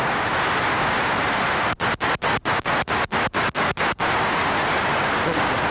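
Large audience applauding steadily, a standing ovation at the close of a speech. About two seconds in, the sound cuts out briefly about ten times in quick succession.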